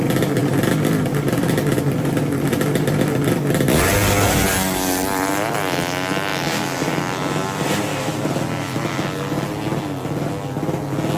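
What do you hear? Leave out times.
200 cc drag-racing motorcycle engines revving in short blips.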